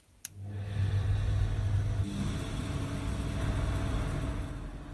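A switch clicks, then a wall-mounted electric exhaust fan starts up within about half a second and runs with a steady hum.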